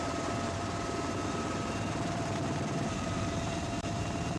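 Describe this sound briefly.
Military helicopter running, a loud steady dense roar with a steady high whine over it.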